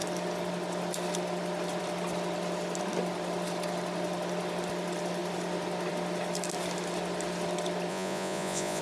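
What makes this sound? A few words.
plastic bag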